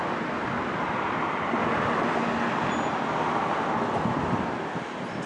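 Steady road-traffic noise that swells for a few seconds from about one and a half seconds in, as a vehicle passes close by, then eases again.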